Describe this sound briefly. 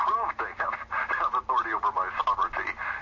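Speech only: a person talking without pause, thin-sounding as over a radio broadcast, over a faint steady hum.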